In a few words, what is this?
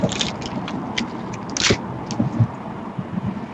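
packaging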